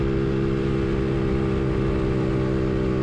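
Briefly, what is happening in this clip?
Honda C70's small four-stroke single-cylinder engine running at a steady cruising pace under way, its pitch holding level.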